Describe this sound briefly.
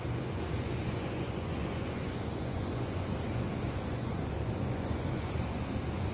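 Gravity-feed paint spray gun hissing as it lays primer onto a car fender in several passes, the hiss swelling and easing as the trigger is pulled and let off. A steady hum from the running paint booth's fans sits underneath.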